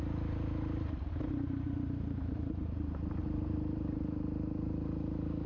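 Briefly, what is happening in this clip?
2016 Suzuki DRZ400SM's single-cylinder four-stroke engine running steadily under way on a gravel road.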